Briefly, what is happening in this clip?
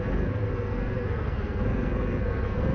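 Small all-terrain vehicle engine running under way.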